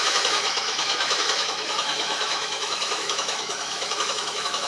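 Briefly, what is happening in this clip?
A popsicle-stick Theo Jansen walking machine running: its small 3-volt electric motor drives the legs through a chain of nylon string and beads.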